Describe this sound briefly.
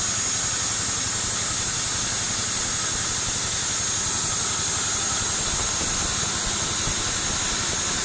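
Large sawmill band saw running and ripping a white teak beam: a loud, steady hiss with a high whine over it.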